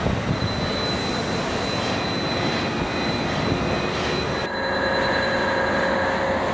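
Steady rushing mechanical drone of shop machinery, with a thin high steady whine on top. About four and a half seconds in, the upper hiss drops away and a couple of lower steady tones come through.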